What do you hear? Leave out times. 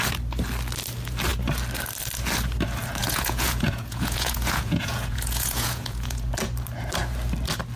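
Foam-bead slime (glue slime packed with foam beads) being stretched, squeezed and poked by hand, crackling and crunching in irregular bursts as the beads pop and the slime tears.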